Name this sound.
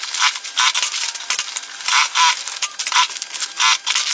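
sewing machine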